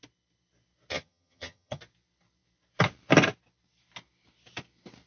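Scattered knocks, clicks and short scrapes of a large cardboard box being handled as it is opened, the loudest pair a little after two and a half seconds in.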